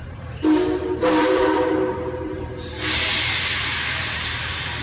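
Steam locomotive whistle sounding two blasts, a short one then a longer one, as a chord of several tones: the signal that the train is about to pull out. About three seconds in, a loud, steady hiss of escaping steam starts abruptly.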